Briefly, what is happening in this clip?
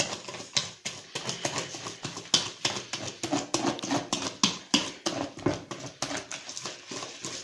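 Wire whisk beating thick crêpe batter in a stainless steel bowl.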